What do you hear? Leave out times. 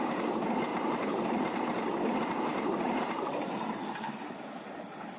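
Passenger train passing close by at a steel truss railway bridge, its wheels rumbling and clattering on the rails.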